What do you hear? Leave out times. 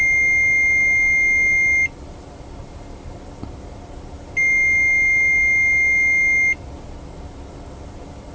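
Mustool MT111 multimeter's continuity beeper giving a steady high-pitched beep that switches on and off several times.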